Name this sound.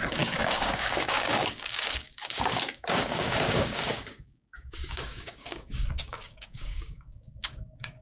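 plastic wrap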